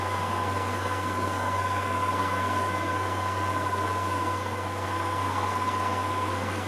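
Rice combine harvester running steadily at close range, a low engine hum under a constant high whine from its threshing and unloading machinery.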